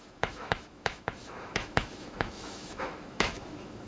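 Chalk writing on a chalkboard: a series of sharp taps, about eight, as strokes begin, with faint scratching between them.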